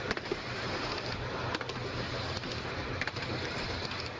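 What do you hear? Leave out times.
Electric narrow-gauge tramcar running along the track, heard from on board: a steady rolling rumble of wheels on rail, with frequent small clicks and a steady low hum.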